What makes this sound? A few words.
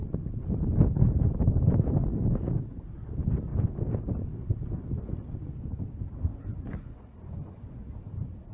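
wind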